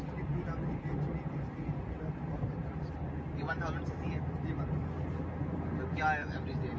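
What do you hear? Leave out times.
Cabin noise inside a moving Toyota Vitz 1.0 hatchback: a steady drone of its small three-cylinder engine and the tyres on the road.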